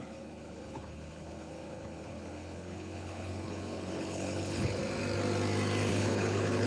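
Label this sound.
leaf blower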